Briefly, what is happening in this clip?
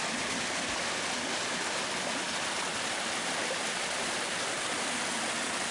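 Mountain stream babbling and splashing as small cascades pour over rocks into a shallow pool, a steady rush of water.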